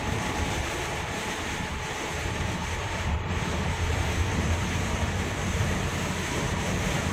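Inside a large vehicle's cab driving through heavy rain: a steady low engine hum under a constant hiss of rain and tyre spray on the wet road.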